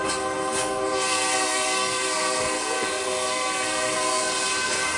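A train sounding one long, steady blast of several notes at once on its horn, sustained without a break.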